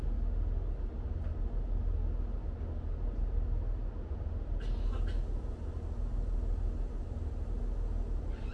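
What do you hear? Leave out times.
Diesel multiple unit idling while stopped at a station, a steady low engine rumble heard from inside the carriage.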